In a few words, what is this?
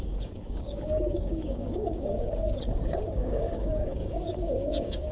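pigeon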